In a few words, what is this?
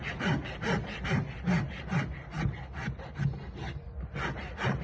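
hoof rasp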